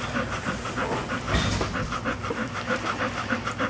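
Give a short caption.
Nursing mother dog panting in a rapid, even rhythm while her newborn puppies suckle.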